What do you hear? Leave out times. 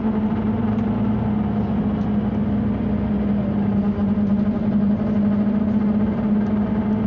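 Scania K230UB city bus driving, heard from inside, with a loud steady droning hum.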